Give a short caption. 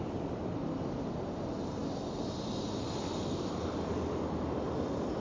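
Steady rushing road and wind noise from riding a bicycle through city traffic, slowly growing louder.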